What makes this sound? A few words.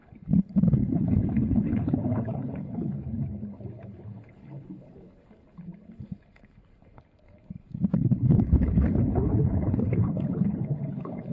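scuba bubbles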